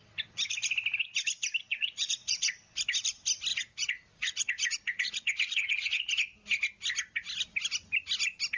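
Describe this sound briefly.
Yellow-vented bulbul calls: a very noisy, continuous stream of rapid chattering and bubbling phrases with no pauses.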